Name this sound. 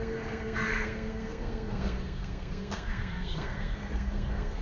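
crow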